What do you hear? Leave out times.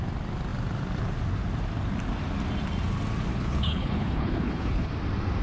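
Steady road noise of a car driving on a city boulevard.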